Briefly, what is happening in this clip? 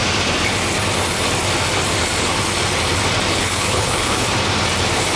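Electric belt sanding machine for shoe lasts running steadily, its coarse 24-grit belt grinding a wooden last.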